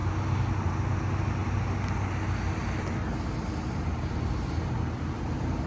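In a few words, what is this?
traffic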